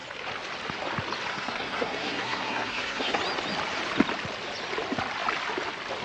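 Steady splashing and trickling of swimming-pool water from a pool fountain and a swimmer, with a few faint high chirps now and then.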